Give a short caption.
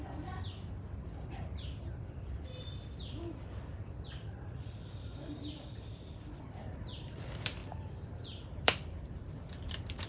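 Outdoor garden ambience.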